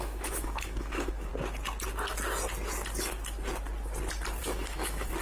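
Close-miked wet chewing and lip-smacking of soft, sauce-coated blood sausage, a dense run of quick moist clicks.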